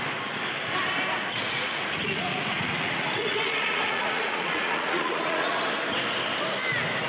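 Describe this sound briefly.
Indoor volleyball rally: the ball struck by hands several times, with players shouting to each other.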